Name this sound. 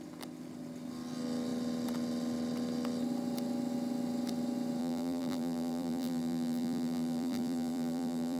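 machine hum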